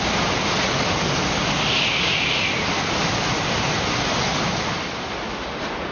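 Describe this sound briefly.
N700-series Shinkansen passing through a station at high speed, around 300 km/h.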